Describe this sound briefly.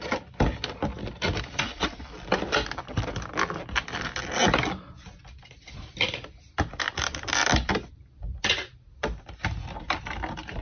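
A clear plastic blister insert from a trading-card collection box being handled and worked free, giving a long irregular run of plastic crackles, clicks and taps.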